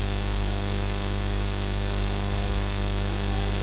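Steady low electrical mains hum with a faint hiss under it.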